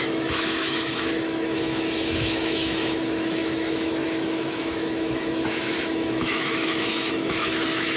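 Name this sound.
vacuum cleaner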